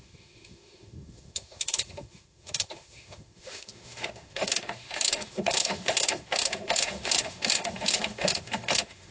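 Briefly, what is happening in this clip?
Ratchet wrench and socket clicking as it turns a brake caliper bolt.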